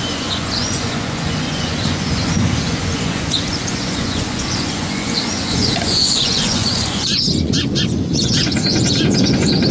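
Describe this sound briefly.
Small birds chirping and twittering, short high calls over a steady background noise.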